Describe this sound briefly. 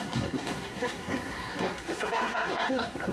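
Audience chuckling and laughing, with scattered murmured talk.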